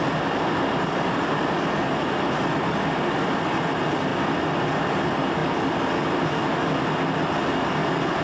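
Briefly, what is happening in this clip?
CNC oscillating knife cutting machine with punch tool running: a loud, steady whirring machine noise with several steady whining tones.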